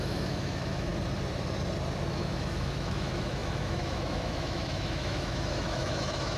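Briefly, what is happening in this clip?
Pair of GE diesel locomotives at the head of a loaded coal train, approaching with a low steady engine drone that grows slowly louder.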